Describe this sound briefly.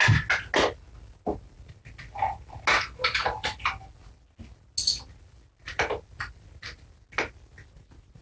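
Small plastic medicine containers being handled.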